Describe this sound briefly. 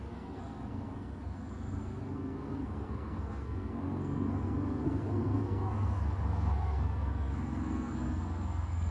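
Road traffic passing through an intersection.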